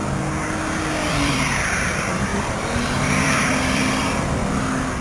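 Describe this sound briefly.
A car engine revving again and again, each rev swelling up in pitch and falling back.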